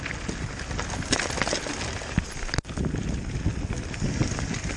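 Mountain bike rattling over a rough, rocky dirt track, its tyres crunching on loose stones with many small irregular knocks, and wind buffeting the microphone. The sound cuts out for an instant a little over halfway in.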